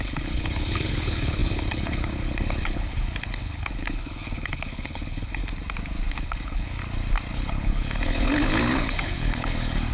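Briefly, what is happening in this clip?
Off-road vehicle engines running steadily, with scattered clicks and clatter.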